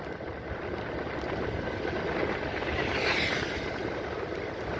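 Steady road noise of a moving vehicle, with wind on the microphone, and a brief swelling hiss about three seconds in.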